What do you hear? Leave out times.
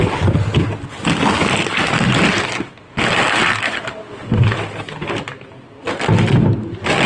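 Cardboard box and plastic wrapping rustling and crinkling in irregular bursts as an electric kettle and its power base are unpacked, with sharp handling knocks.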